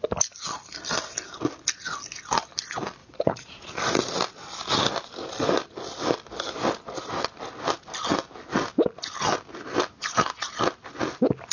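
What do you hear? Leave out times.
Biting and chewing packed shaved ice topped with passion fruit pulp, heard close up: a continuous run of rapid, crisp crunches.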